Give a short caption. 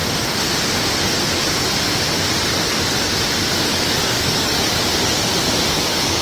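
Waterfall: a loud, steady rush of falling water plunging into its pool.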